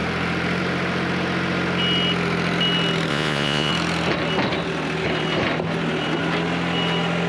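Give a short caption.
Diesel engine of a piece of heavy equipment running.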